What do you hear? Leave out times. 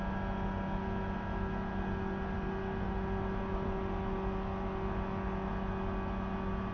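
Running sound of a JR 475 series EMU heard from the deck of motor car KuMoHa 475-42: steady whine from its MT54 DC traction motors and 19:80 reduction gears over a low hum and wheel-on-rail rumble, at a steady speed.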